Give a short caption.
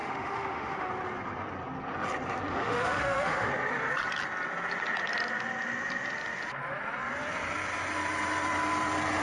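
Electric motor and geartrain of a Traxxas TRX-4 RC crawler whining, the pitch rising and falling with the throttle, over the scrape of its tyres on ice and rock.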